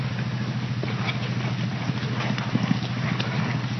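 A horse's hooves striking arena dirt, heard faintly, over a steady low hum.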